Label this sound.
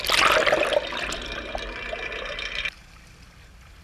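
water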